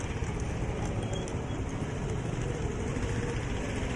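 Motorcycle engines running as motorcycles ride past, a steady low rumble.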